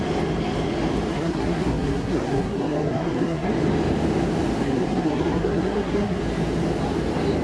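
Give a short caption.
Stockholm Metro C14 subway car running at speed, heard from inside the car.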